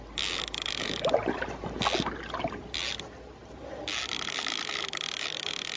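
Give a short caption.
A spinning reel's drag buzzing in several bursts as a hooked Russian sturgeon pulls line off.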